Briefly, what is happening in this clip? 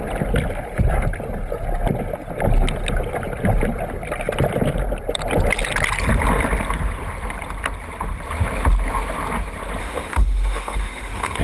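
Creek water rushing and splashing against a kayak bow, heard through a camera mounted on the deck.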